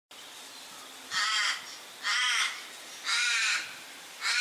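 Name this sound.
bird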